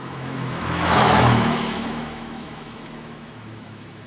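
A motor vehicle passing by, its engine sound swelling to a peak about a second in and fading away over the next two seconds.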